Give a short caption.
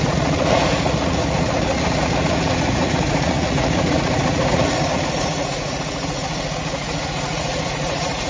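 Engine of a homemade band sawmill running steadily while its band blade saws lengthwise through a log.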